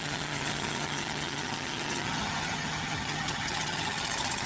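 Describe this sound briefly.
Kubota L2201 DT compact tractor's diesel engine running while it pulls a disc plow through soil.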